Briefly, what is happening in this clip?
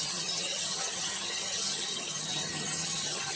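Table saw running steadily.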